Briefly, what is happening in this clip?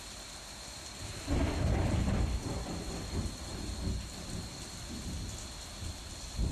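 Heavy rain falling steadily.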